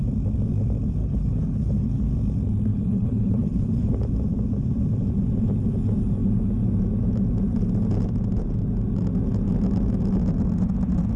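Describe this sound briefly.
Steady, loud low rumble of wind buffeting the microphone of a camera on a moving bicycle.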